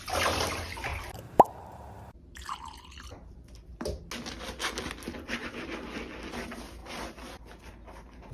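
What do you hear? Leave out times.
Water dripping and splashing in a bathtub while a puppy is bathed, with irregular rubbing and small knocks from the scrubbing.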